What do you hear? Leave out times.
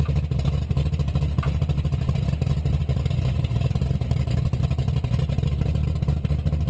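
A car's engine and exhaust drone with road noise, heard from beneath the car beside the rear axle while it drives.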